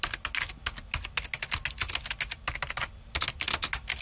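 Computer keyboard typing, a fast run of key clicks with a brief pause about three seconds in, over a faint steady hum.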